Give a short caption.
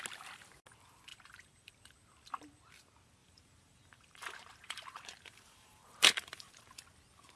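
Hands sloshing and groping in shallow muddy water among reeds while picking snails, in several short spells of splashing and rustling.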